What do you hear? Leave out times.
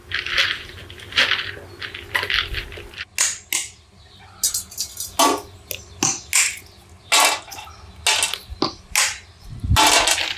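Walnuts being cracked open with a stone on a wooden block: a long run of irregular sharp cracks and knocks, with nuts and shell pieces clattering onto a metal tray.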